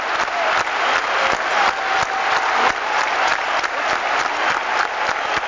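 Large stadium crowd applauding steadily, many claps blending together.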